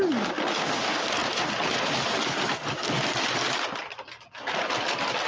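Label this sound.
packing paper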